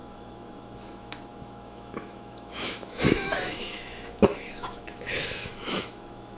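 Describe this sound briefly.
Metal butter knife scraping and tapping against Oreo cookie halves as the filling is worked off and spread. Scattered short scrapes and clicks.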